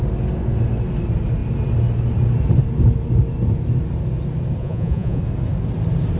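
Steady low engine and road rumble heard inside the cabin of a 2015 Volvo V40 T4 R-Design driving at speed, with its turbocharged four-cylinder engine under way. Two short louder thumps come about two and a half seconds in.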